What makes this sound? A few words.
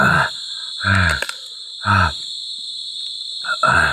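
man groaning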